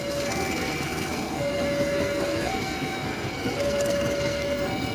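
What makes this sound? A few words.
crossing alarm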